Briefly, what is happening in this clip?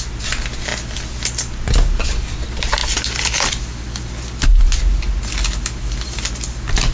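Trading cards and their plastic holders being handled and laid on a table: scattered light clicks and rustles, with three soft thumps.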